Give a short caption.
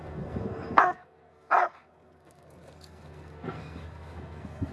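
Rottweiler barking in short, sharp barks, mostly in pairs, about a dozen in all.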